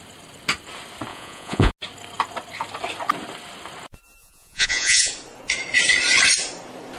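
Handling sounds of gear being got ready: scattered light clicks and knocks, then two stretches of scratchy rubbing and rustling of clothing as boots are pulled on.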